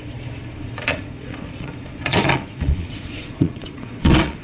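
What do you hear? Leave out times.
A wooden cabinet door on a converted china-hutch enclosure being handled and shut: a few sharp wooden knocks.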